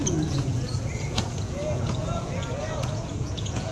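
Crowd of basketball spectators talking and shouting over one another, with a few sharp knocks of the ball bouncing on the concrete court, the loudest about one and a half seconds in.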